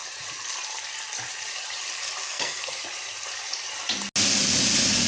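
Broccoli and carrots sizzling in hot oil in a pan on a high flame while being stirred and tossed with a wooden spatula, with a couple of light knocks. The sizzle jumps suddenly louder a little over four seconds in.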